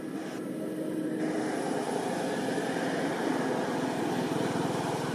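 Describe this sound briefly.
Distant engine noise.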